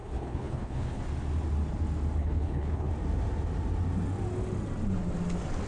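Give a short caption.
Low steady rumble of the fishing boat's outboard motors at slow speed, mixed with wind on the microphone.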